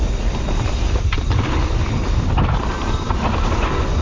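Mountain bike (Santa Cruz Bronson) rolling over a dirt trail: a steady, rough rumble of the tyres on the ground mixed with rattling from the bike, loud on the microphone.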